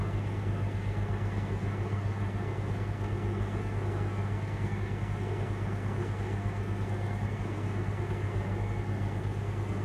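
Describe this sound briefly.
A train's engine running with a steady low drone that holds an even level throughout.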